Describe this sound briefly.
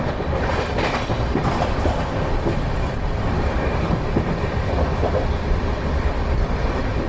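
Jan Shatabdi Express passenger train running at speed: a loud, steady rumble of the coach on the track, with occasional sharp clacks of the wheels over rail joints.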